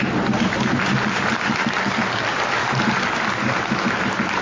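A large audience applauding, breaking out right at the start and continuing as steady, dense clapping.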